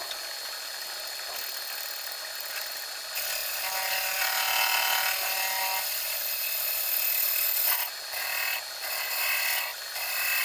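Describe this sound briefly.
Sped-up metal machining.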